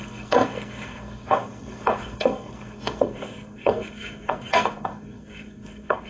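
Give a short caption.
Spatula stirring broccoli in a square copper-coloured pan, clacking and scraping against the pan about a dozen times at an uneven pace.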